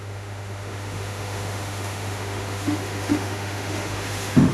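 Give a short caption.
Tortilla chips deep-frying in a commercial fryer.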